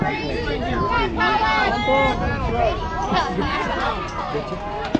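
Several people talking and calling out over one another, with a single sharp knock near the end.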